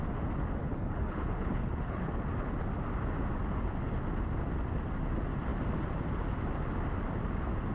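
Wind from a paraglider's flight speed buffeting the action camera's microphone: a loud, steady rush with a heavy low rumble.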